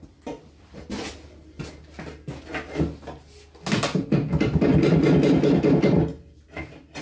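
A steel pry bar levering at the stuck cast-iron cylinder head of a 1936 Dorman 2RB diesel engine. Scattered clicks and scrapes of metal on metal come first, then a loud scraping of about two seconds just past halfway, which stops abruptly.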